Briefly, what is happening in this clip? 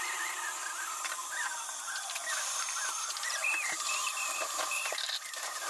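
Dishes being washed at a kitchen sink.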